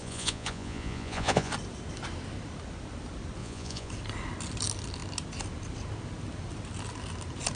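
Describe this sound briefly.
Small scissors faintly snipping paper in short, irregular cuts.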